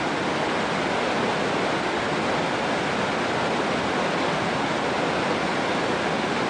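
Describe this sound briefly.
Fast mountain stream rushing over rocks in white-water rapids: a steady, even rush with no breaks.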